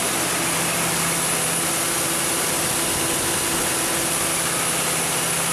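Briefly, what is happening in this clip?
Cummins GTA19-G2 natural gas engine, a turbocharged 19-litre inline six, running steadily in a 350 kW generator set. It is a loud, even running noise with a low hum that fades in and out.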